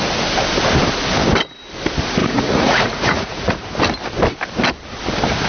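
Wind noise on the microphone for about two seconds. After that comes a run of short rustles and scuffs as the canvas stuff sack of an old canvas tent is handled and pulled open.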